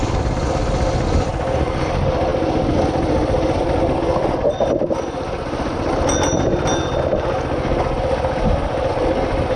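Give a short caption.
Small engine running steadily with a constant hum, over the rumble and rattle of riding along a dirt and gravel trail.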